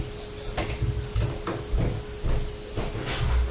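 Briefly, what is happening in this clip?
Tobacco pipe being puffed.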